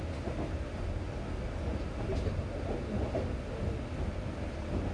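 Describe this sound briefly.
KiHa 47 diesel railcar running between stations, heard from aboard: a steady low drone from the diesel engine and the rumble of the wheels on the track.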